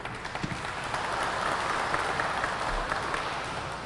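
Audience applauding, swelling over the first couple of seconds and tapering off near the end.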